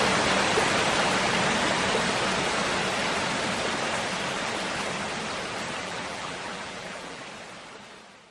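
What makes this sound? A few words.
stream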